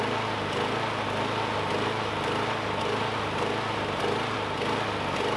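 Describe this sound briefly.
Push mower's small gasoline engine running on diesel fuel.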